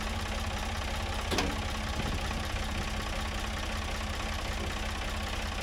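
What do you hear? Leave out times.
Ford 555 backhoe loader's diesel engine running under hydraulic load while lifting a steel dump bed.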